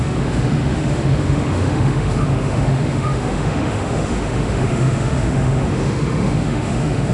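Steady low hum and rumble of indoor mall ambience, with no distinct events.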